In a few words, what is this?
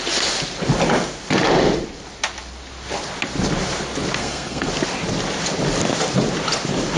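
drill stamp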